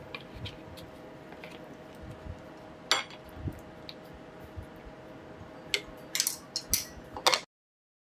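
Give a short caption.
Potato wedges tipped into a pan of boiling water and stirred with a wooden spoon, with scattered light knocks and clinks against the pan over a steady faint hum.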